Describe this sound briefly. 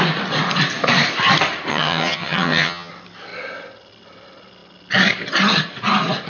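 Two Bichon Frise dogs play-fighting, barking and growling in bursts.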